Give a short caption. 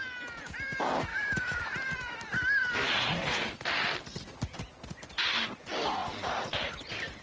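A flock of bee-eaters calling in short, quick chirps. Several splashes break in as the birds dip into the water and crocodiles strike at them.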